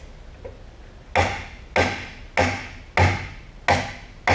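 Six evenly paced hammer blows, about 0.6 s apart, on a steel punch against a stuck pin in the head of a Canedy & Otto drill press. Each strike is sharp and rings briefly, with metal hitting metal.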